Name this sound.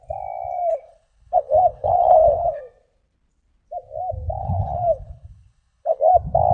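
dove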